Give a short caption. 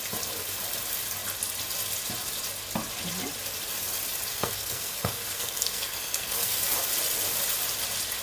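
Tomato sauce sizzling steadily in a pot as a wooden spoon stirs it, with occasional knocks of the spoon against the pot.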